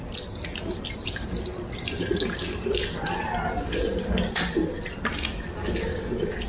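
Water running from a tap into a washbasin while someone washes their face, with frequent splashes as handfuls of water hit the face and the basin. The sound cuts off abruptly near the end.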